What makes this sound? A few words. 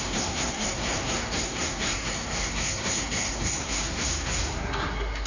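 floor scrubbing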